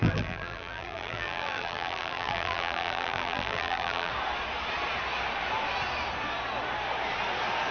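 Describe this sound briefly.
Arena crowd at a professional wrestling match, a steady din of many voices talking and calling out.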